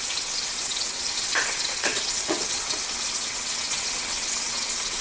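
Diced chicken breast frying in oil and butter in a cast iron skillet: a steady sizzling hiss, with a few light ticks about one and a half to two and a half seconds in.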